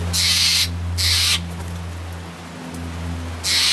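Steller's jay giving three harsh, rasping calls, each about half a second long: two close together near the start and one near the end.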